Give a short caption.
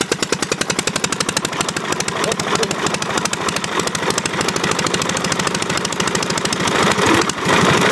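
Late-1920s Buda railcar (speeder) engine, air-cooled, running with a rapid firing beat that speeds up and slows as its spark timing and throttle are worked by hand.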